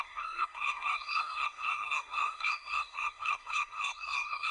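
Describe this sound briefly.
Gulls calling: a few separate cries.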